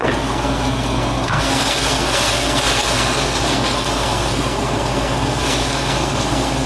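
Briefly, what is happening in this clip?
Metal utensils and trays clinking and clattering during bakery prep work, in scattered clusters, over a steady low hum.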